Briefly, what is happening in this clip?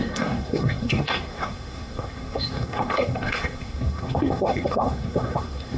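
Golden retriever with its head in a toilet bowl, blowing bubbles in the water: faint, irregular small splashes, drips and gurgles.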